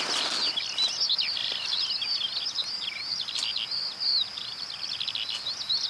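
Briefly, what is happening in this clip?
Songbirds singing, a dense run of high twittering chirps.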